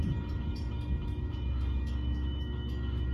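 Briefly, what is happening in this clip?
Passenger train running at the station.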